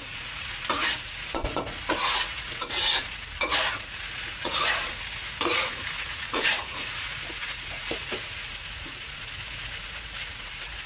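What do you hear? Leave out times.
Fried rice sizzling in a metal wok while being stir-fried.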